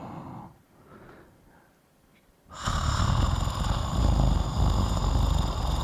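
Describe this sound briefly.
A man imitating a cat's purr close into a microphone.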